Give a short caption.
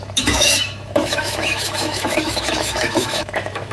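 Metal spoon rapidly beating egg and milk, clinking and scraping against the side of the bowl, in three long spells with short pauses between.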